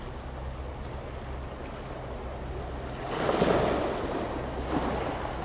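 Outdoor wind rushing on the microphone over a faint steady low hum, swelling into a louder gust about three seconds in and again briefly near the end.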